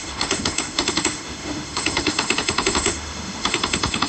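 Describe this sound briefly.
Computer keyboard typing, faint, in several short bursts of rapid key clicks.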